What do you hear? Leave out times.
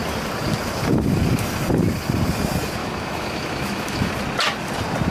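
Open wood fire burning with a steady rushing noise and scattered crackles and pops.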